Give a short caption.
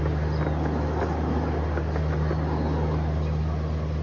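Ride-on miniature railway train running past: a steady engine hum with the wheels rattling on the track.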